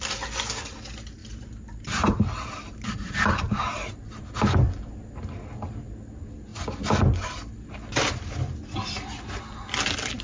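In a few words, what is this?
kitchen knife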